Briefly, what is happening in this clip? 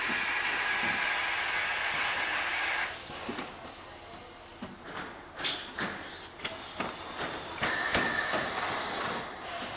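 Thermoforming machine cycling: a long steady hiss of air.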